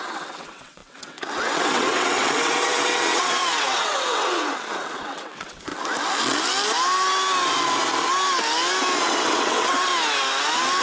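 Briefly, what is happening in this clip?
Cordless Ryobi brushless electric chainsaw cutting through dead branches, its motor whine rising and falling in pitch as the chain bites and frees.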